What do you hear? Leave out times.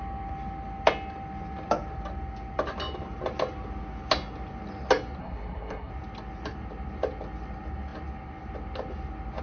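Irregular light clicks and taps of wire crimp terminals and a tool being handled at a fire alarm control panel's terminal block as the loop wiring is disconnected, over a low hum.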